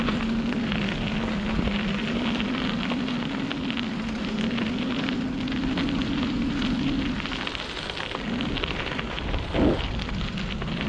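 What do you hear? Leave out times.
Bicycle rolling along a dirt trail: steady rushing tyre and wind noise on the camera microphone.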